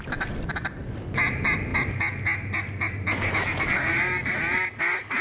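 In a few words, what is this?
duck call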